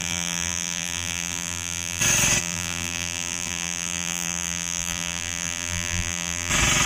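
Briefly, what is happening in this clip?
Steady low outdoor rumble.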